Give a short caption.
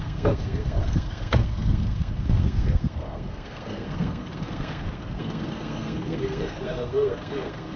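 Twin outboard motors running steadily at low speed, a low engine noise that fills the whole stretch.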